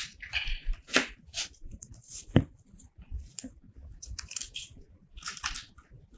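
Scissors snipping thread, with paper rustling as a hand-sewn booklet is handled and a few sharp clicks of small objects on the table, the loudest about two seconds in.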